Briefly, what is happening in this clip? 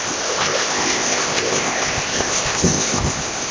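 Small waves breaking and washing up a sandy beach.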